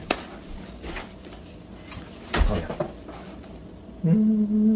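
Mostly quiet room with a few soft knocks and one low thump about two and a half seconds in, then a short steady hummed voice sound near the end.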